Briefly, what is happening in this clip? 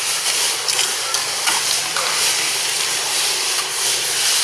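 Steady high-pitched hiss of outdoor background noise, with a few faint short clicks.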